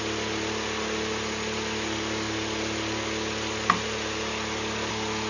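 Steady low electrical hum, with a single light metallic click about four seconds in as the beveled gear is set down onto the stand mixer's gear shaft.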